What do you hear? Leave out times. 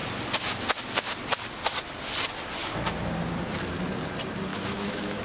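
A run of sharp clicks and knocks.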